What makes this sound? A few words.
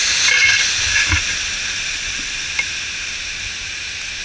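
waterfall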